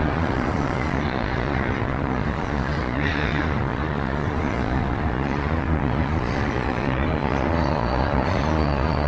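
Steady outdoor background noise, mostly a low rumble, with a short bird call about three seconds in and another near the end.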